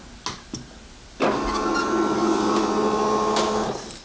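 Two faint clicks, then, about one and a half seconds in, the flatbed scanner of an Epson WorkForce WF-2960 starts its scan. Its carriage motor runs with a steady whine made of several held tones.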